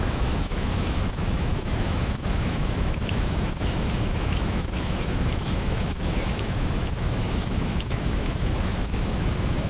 Sizun, France - Bords de l'Elorn, nuit d'été
Bords de la rivière Elorn
De nuit, l'été